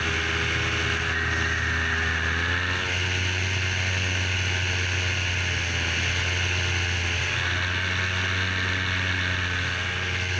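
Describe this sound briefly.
Parajet V3 paramotor's two-stroke engine and propeller running steadily under power.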